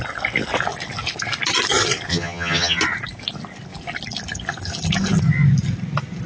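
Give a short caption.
Thick prawn masala curry boiling in a large aluminium kadai over a wood fire, with faint, scattered soft pops and plops from bursting bubbles.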